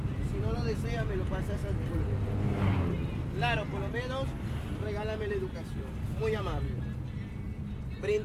Guayaquil, Équateur - in the bus
Guayaquil, Ecuador, 17 December 2014